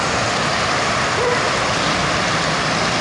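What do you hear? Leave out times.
Muddy floodwater rushing through a rain-swollen storm drain and spilling over a low concrete ledge, a steady rush of water.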